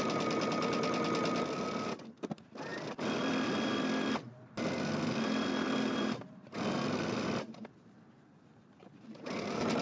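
Electric home sewing machine stitching a seam in about four runs, stopping briefly between them, with a longer quiet pause near the end before it starts up again.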